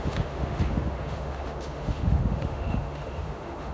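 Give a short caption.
Rubber curry comb rubbed in circles against the hair of a horse's coat.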